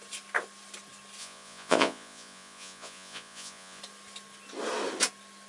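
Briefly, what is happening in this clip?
Scattered sharp clicks and knocks over a faint steady hum.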